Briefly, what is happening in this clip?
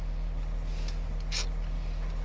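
A steady, loud engine hum from a machine running at idle.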